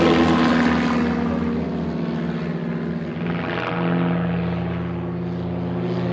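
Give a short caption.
Pitts S-1S aerobatic biplane's propeller and four-cylinder Lycoming engine at high power during low passes.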